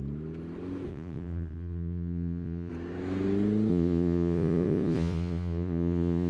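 Turbocharged 1999 Mazda Miata's 1.8-litre four-cylinder engine accelerating through the gears, its pitch climbing and dropping at each shift. The longest pull ends about four and a half seconds in with a short falling hiss from the turbo's blow-off valve as the throttle closes, then the engine settles to a steady cruise.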